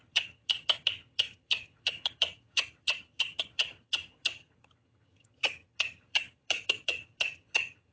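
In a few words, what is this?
lorikeet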